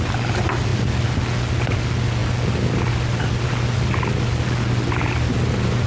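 Mother cat purring steadily, heard close up with the microphone held right against her and her nursing kittens. A couple of sharp clicks come about a half and one and a half seconds in.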